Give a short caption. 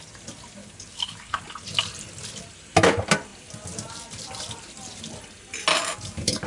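Kitchen tap running into a stainless steel sink during washing up by hand, with knocks and clatter of items against the sink.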